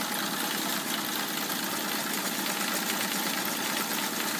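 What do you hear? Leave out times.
Wilesco D9 model steam engine running steadily, its flywheel turning and driving the belt-driven M56 workshop models, heard as a steady hiss and whir.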